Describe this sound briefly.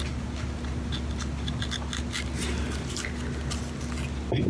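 Utility knife blade scratching and slicing through a candle's paper wrapping, faint small scrapes and clicks scattered through.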